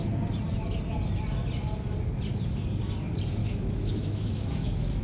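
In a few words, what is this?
bird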